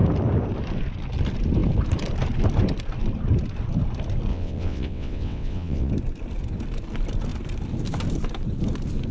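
Mountain bike descending singletrack at speed: steady wind buffeting on the microphone over tyres rolling on dirt, with frequent clicks and rattles from the bike over bumps, busiest a couple of seconds in and again near the end.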